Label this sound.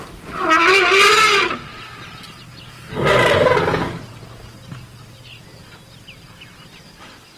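elephant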